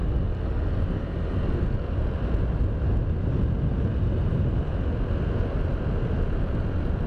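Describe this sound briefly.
Honda Beat scooter ridden steadily along the road: constant engine and road noise, with wind rumbling on the microphone.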